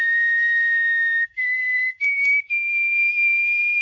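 A person whistling steady, pure held notes of about 2 kHz close to a microphone, in four breaths with short gaps, each note a little higher than the one before.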